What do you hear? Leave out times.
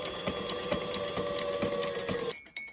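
Sewing machine stitching leather.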